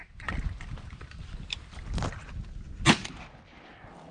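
A single shotgun shot fired at a passing teal, about three seconds in, with a short echo after it. A quick rattle of clicks right at the start.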